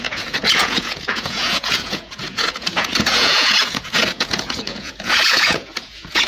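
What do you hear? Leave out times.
Hands rummaging in a cardboard box with a styrofoam packing insert: foam and cardboard scrape and rustle in irregular bursts as a packed mini air compressor and its hoses are worked loose.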